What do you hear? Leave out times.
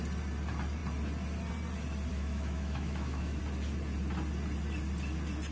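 Tata Hitachi EX215LC excavator's diesel engine running steadily while the machine works a debris pile.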